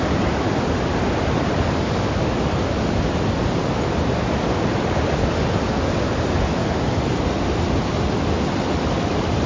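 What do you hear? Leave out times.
Steady rush of river water pouring over rock at a waterfall.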